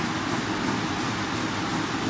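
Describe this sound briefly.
Large sheet-fed offset printing press running: a loud, steady mechanical din with a fast, even rhythm and no pauses.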